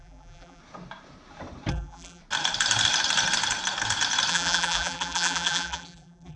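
Manual chain hoist worked by hand: the hand chain is pulled hand over hand, giving a fast, even metallic clatter of chain links running through the hoist for about four seconds. It starts suddenly about two and a half seconds in and stops just before the end, with one knock shortly before it starts.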